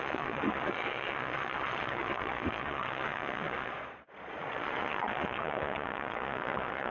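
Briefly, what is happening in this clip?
Sea waves washing against a rocky shore, a steady rushing.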